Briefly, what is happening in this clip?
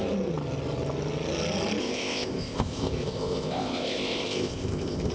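Turbocharged speedboat engine running at speed on the water.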